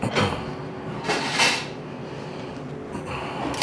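Kitchen handling noises: a few knocks, a brief scrape and a clatter near the end as bowls and utensils are moved about on a stainless-steel counter.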